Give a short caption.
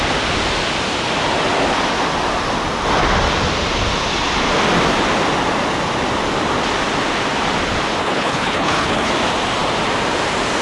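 Ocean surf washing up the beach, with wind on the microphone.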